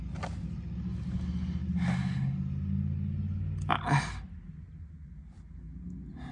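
Low steady rumble inside a car, with a few short breaths or sighs.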